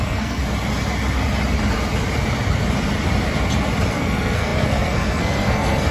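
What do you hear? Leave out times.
Container wagons of a freight train rolling past: the steady noise of steel wheels running on the rails, even in level throughout.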